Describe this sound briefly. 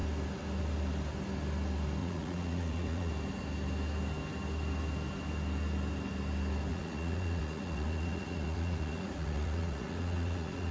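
Engines and propellers of a homemade twin-engine light aircraft running steadily in flight, heard from inside the cockpit, with a regular low pulsing throb.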